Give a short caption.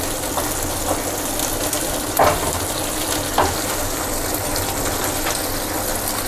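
Thick chicken manchurian gravy bubbling and sizzling in a nonstick frying pan while a wooden spatula stirs it, with about three light knocks of the spatula against the pan.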